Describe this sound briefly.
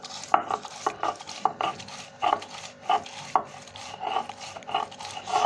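Stone roller grinding and crushing on a flat shil-pata grinding stone.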